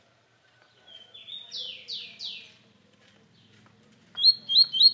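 Small caged songbird singing: a few high, downward-sweeping whistled notes about two seconds in, then a louder quick run of sharp rising chirps near the end.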